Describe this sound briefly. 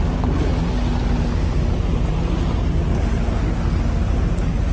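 Wind rumbling steadily on the phone's microphone, over small waves lapping on a sandy shore.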